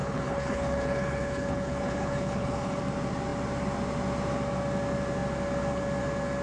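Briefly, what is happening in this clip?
Electric locomotive 9901 standing with its onboard equipment running: a loud, steady hum with a constant whine.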